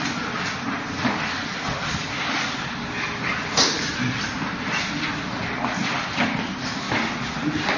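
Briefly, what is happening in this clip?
Two people sparring hand to hand: a dense, irregular run of short slaps and scuffs from forearms and hands striking and blocking, with clothing rustle and shuffling feet, over steady background noise.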